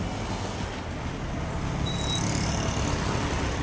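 Steady street traffic noise: motor vehicles running, a motorcycle among them close by, the sound swelling slightly in the second half.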